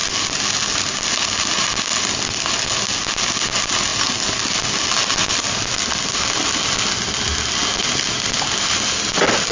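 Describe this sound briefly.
Rice and mixed vegetables frying in a nonstick wok.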